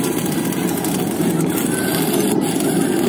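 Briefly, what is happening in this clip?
Stick (arc) welding.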